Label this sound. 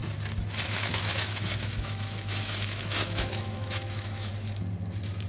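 plastic bag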